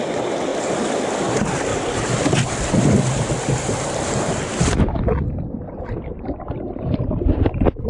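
Rushing white water as a kayak runs a chute through a concrete weir, growing louder. About five seconds in, the sound suddenly goes dull and muffled as the camera plunges underwater when the kayak goes over, leaving low gurgling and knocks.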